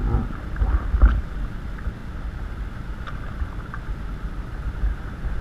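Small unpowered boat moving slowly on calm water: water lapping and splashing at the hull, with a few short splashes or knocks, over a low rumble on the microphone.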